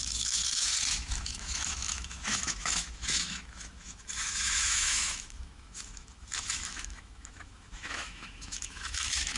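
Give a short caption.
A paper seed packet being torn open and handled: several bursts of tearing and crinkling, with scattered light clicks between them.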